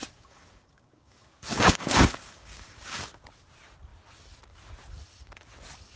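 Rustling and whooshing handling noise as a fly rod is cast, with a jacket sleeve rubbing close to the microphone. The loudest part is a double burst about one and a half seconds in, with smaller ones before and after.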